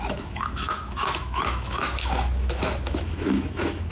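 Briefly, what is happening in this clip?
Chunks of ice being bitten and chewed: many sharp, rapid crunches in runs.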